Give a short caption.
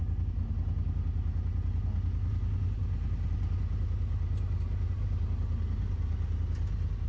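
Side-by-side UTV engine running while driving a trail.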